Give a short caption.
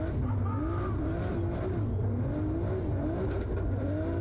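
Highly tuned BMW E46 drift car's engine heard from inside the cabin, its revs rising and falling quickly over and over as the throttle is worked through a drift.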